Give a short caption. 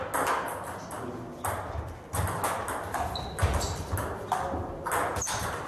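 Table tennis balls clicking off bats and the table in a fast, irregular rally, with clicks from neighbouring tables overlapping. Short high squeaks of sports shoes on the wooden floor come in now and then.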